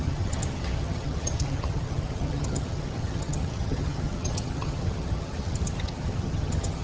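Computer mouse clicking: a string of faint, sharp clicks, many in quick press-and-release pairs, over a low steady room hum.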